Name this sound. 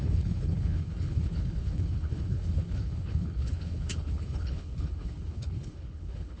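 aircraft engine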